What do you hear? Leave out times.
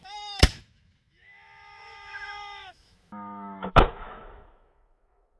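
RPG rocket launcher being fired.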